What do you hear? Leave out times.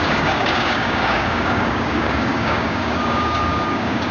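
Hydraulic excavators demolishing a concrete building: steady heavy diesel engine running under the crunch and clatter of breaking concrete and falling debris, with sharp knocks scattered throughout.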